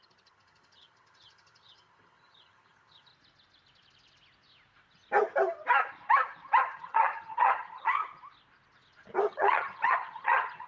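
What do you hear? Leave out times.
Cimarron Uruguayo dog barking in short clusters.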